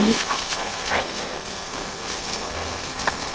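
Steady rushing of creek water, with a few faint scattered ticks.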